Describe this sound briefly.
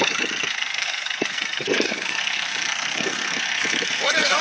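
Customized Jeep's engine running as the 4x4 crawls over rough dirt and climbs a steep slope.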